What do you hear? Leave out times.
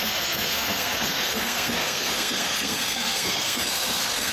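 LMS Stanier 'Princess Coronation' Pacific steam locomotive blowing off from its safety valves, a loud, steady hiss of escaping steam that shows the boiler is at full working pressure, as the train passes.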